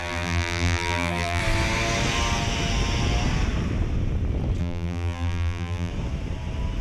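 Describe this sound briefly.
Wind buffeting the microphone of a moving camera.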